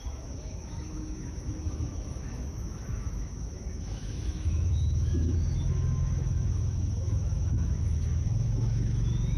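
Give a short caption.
Steady, high-pitched drone of insects, one unbroken tone.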